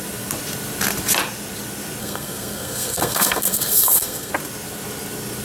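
Folded paper brochure handled by hand, its panels turned and unfolded: a few short paper rustles and crinkles, the loudest about three seconds in.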